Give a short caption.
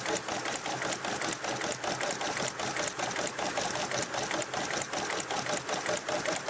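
Richpeace multi-head computerised embroidery machine running, its needles stitching in a rapid, steady clatter.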